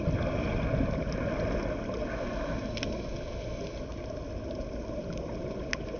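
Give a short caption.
Muffled underwater rumble picked up by a camera in its waterproof housing.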